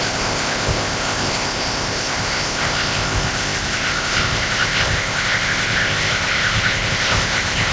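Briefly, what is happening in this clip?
A waterfall's water rushing, a steady even noise without break.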